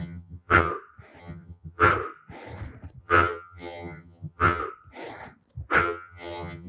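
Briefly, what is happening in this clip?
A man breathing hard and in rhythm during big arm swings.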